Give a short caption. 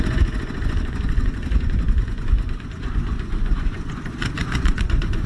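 Kubota walking tractor's single-cylinder diesel engine running under load as the tractor, bogged in mud, strains to pull free.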